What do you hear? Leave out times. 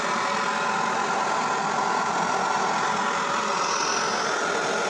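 A lit single gas burner running, its flame giving a steady, loud rushing hiss.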